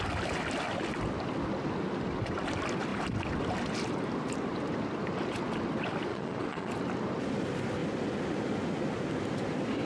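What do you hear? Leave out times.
Shallow river flowing steadily.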